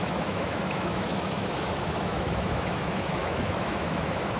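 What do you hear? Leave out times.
Steady rushing of a fast-flowing, shallow stream of turbid water.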